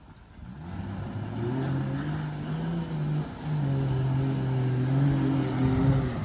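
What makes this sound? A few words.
car engine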